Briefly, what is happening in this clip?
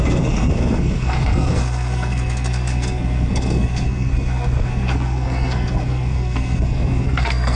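Diesel engines of a JCB 3DX backhoe loader and a Kubota tractor running steadily as the backhoe works its arm, with scattered knocks.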